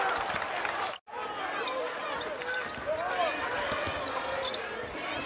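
Basketball game sound from the court: the ball bouncing over steady arena crowd noise, cut off by a brief dropout about a second in.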